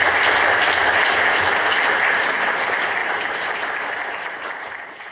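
Audience applauding steadily after a speech, the clapping fading out near the end.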